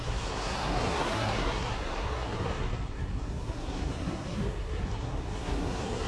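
Wind buffeting the microphone with a heavy, steady rumble, over waves washing onto a beach; the rush of surf swells about half a second in and again near the end.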